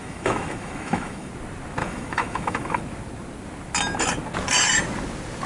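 Metal cookware being set down and handled on a tent groundsheet: several short knocks and clinks of a steel kadai, spoon and bottle, then a louder rustle about three and a half to four and a half seconds in.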